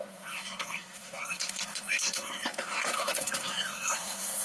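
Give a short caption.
Silver chain links and small metal hand tools clinking and scraping against each other in irregular, light knocks, with a few small squeaks, over a steady low hum.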